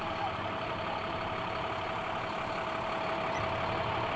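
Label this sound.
truck engine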